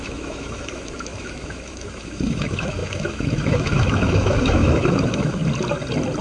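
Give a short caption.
Scuba breathing through a regulator, heard underwater.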